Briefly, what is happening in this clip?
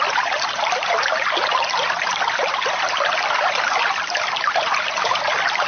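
Steady trickling, splashing water like a small stream, cutting in suddenly.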